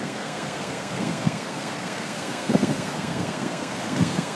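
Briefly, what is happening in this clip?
Heavy Pacific surf breaking over a rocky shore, a steady wash of churning whitewater.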